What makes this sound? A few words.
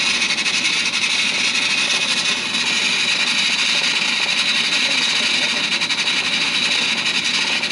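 rice cooker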